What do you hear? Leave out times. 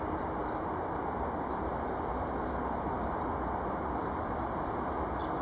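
Small birds chirping, many short high chirps scattered throughout, over a steady outdoor background noise with a low rumble.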